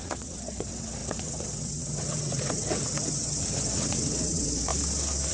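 A steady, high-pitched chorus of insects, with scattered crackles and snaps of footsteps moving through dry undergrowth.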